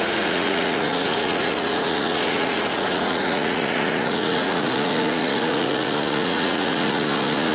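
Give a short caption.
A small engine running steadily, its pitch drifting slightly up and down.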